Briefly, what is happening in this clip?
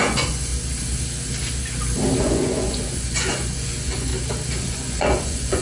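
Pork lard sizzling on a hot cast-iron griddle, with a handful of sharp clinks and knocks of metal utensils and pans.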